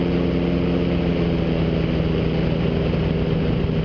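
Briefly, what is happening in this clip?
Ultralight trike's engine running steadily in flight, heard from the open cockpit with wind rushing over the microphone.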